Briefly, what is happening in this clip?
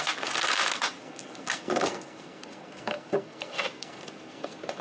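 Cardboard and plastic packaging being handled.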